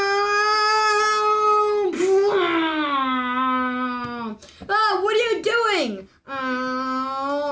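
A high-pitched, child-like voice making long held wordless vocal sounds. First comes a steady high note for about two seconds, then it slides down to a lower note that it holds. About four and a half seconds in come short wavering cries, then another low held note.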